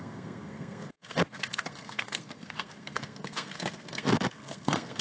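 A wet black net bag of freshly harvested tilapia is handled and emptied onto a cloth. From a little over half a second in come irregular sharp slaps and clicks of fish dropping, along with crinkling of the wet net.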